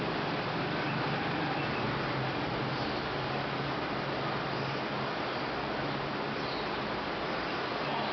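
Steady low hum and hiss of a desktop PC's fans running while Windows restarts, with the hum easing a little in the second half.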